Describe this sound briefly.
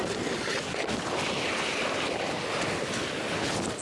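Wind rushing over the microphone and skis scraping and hissing across snow at speed, with a few sharper scrapes along the way.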